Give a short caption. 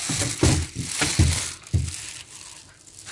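Broom bristles sweeping a wooden plank floor in several irregular scraping strokes, with a few sharp knocks.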